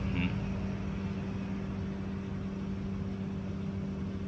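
Steady low hum with a deeper rumble underneath that eases off about a second in.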